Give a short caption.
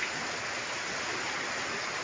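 Heavy rain falling steadily, a dense, even hiss with a few single drops ticking out louder now and then.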